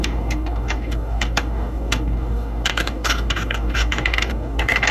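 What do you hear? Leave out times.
A hobby-knife blade scraping and shaving the styrene plastic of a model car body, in three short bursts of scratching with faint ticks between.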